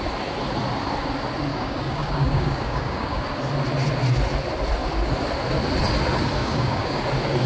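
Hong Kong double-decker electric tram running along its rails, heard from on board the upper deck: a steady rumble with a low hum that comes and goes.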